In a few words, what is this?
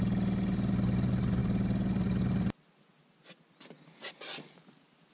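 boat motor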